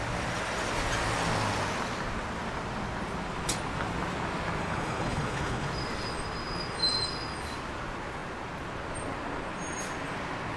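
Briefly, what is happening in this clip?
Street traffic: passing cars and other vehicles making a steady hum of engines and tyres.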